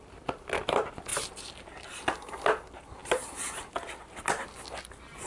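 Handling noise from a car seat's fabric cover and plastic shell: irregular rustling with scattered light clicks and scrapes as a strap is worked through the back of the seat, the sharpest clicks about half a second in, near the middle and about three-quarters of the way through.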